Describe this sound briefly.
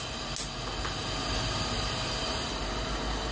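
Gas stove burner being lit.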